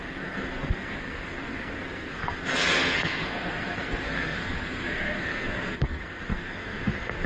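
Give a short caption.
Movement and rustling noise on a body-worn action camera as the player moves.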